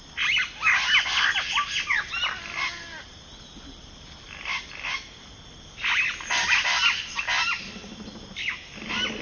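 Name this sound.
birds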